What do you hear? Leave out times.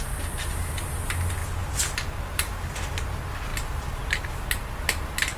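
Scattered, irregular light clicks and ticks of gloved fingers pressing on and handling the plastic edge of a laptop LCD panel, over a low steady hum.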